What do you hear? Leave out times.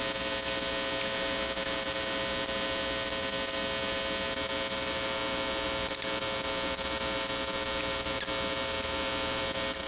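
VLF natural radio received on a modified Technics SA-350: sferics from lightning hundreds of miles away, heard as irregular crackles and pops with a few louder ones scattered through. Under them runs a steady mains hum from power-line interference.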